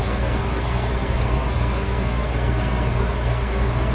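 Steady low background hum with faint hiss: room tone.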